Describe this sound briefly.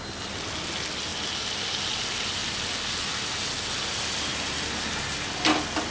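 Shallots frying with a sizzle in a metal kadai, and a metal slotted spatula scraping and clinking against the pan as they are stirred.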